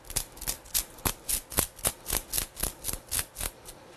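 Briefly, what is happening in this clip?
Plastic-bristled splatter brush tapped again and again against a fingertip, flicking ink spatters onto the card.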